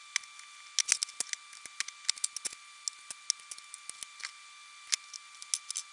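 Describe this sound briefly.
Scattered light clicks and knocks of PVC pipe and fittings being handled, cemented and pushed together.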